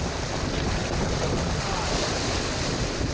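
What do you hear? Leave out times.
Wind buffeting the microphone over the rush of water along the hull of a sailboat heeled and moving fast.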